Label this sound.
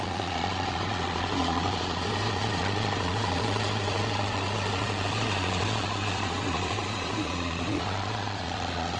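backhoe loader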